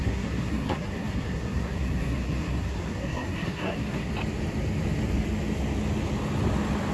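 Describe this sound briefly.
Fire truck's diesel engine running steadily while it drives its pump, a constant drone with a steady low hum. Faint voices come through now and then.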